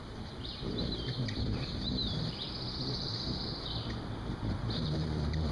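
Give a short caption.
Small birds chirping.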